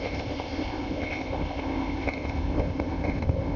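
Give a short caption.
Wind buffeting the microphone of a camera mounted on a moving mountain bike, over a steady low rumble of riding on a paved road, with scattered clicks.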